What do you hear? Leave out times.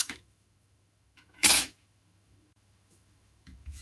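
Hand work inside an opened ThinkPad T61 laptop: irregular scratchy rasps, rustling and small plastic clicks as taped wires and cables are pulled loose around the CPU heatsink.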